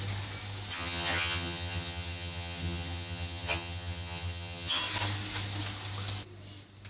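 Okra sizzling as it is stir-fried in a wok, with a metal spatula scraping and knocking against the pan: two loud scrapes about a second in and about five seconds in, and a lighter knock in between. The sizzle drops away near the end.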